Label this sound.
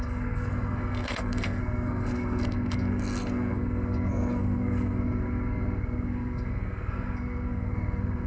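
engine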